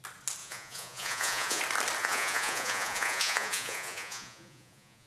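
Congregation applauding: a few scattered claps grow into full applause about half a second in, then die away near the end.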